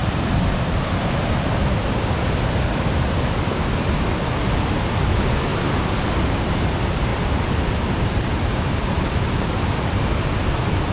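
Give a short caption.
Glacier-fed waterfall's rushing water: a steady, unbroken wash of noise.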